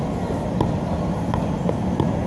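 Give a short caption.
Soccer ball being juggled with the feet.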